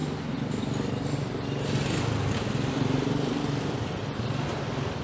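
A vehicle engine running close by over street traffic noise, slightly quieter than the moment before it.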